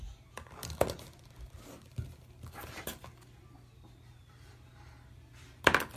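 Squeezable ointment tubes being picked up and handled, with crinkling from the tubes and light knocks as they are set down on a countertop, the loudest knock about five and a half seconds in.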